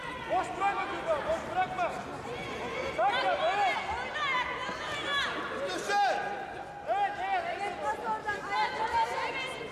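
Several men's voices shouting short, repeated calls that overlap, as coaches and spectators call out to the judoka during a bout.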